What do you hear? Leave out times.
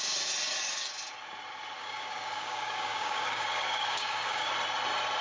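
Table saw's circular blade cutting through wood: a steady whine over the hiss of the cut. Several takes follow one another, and the sound changes abruptly where they join.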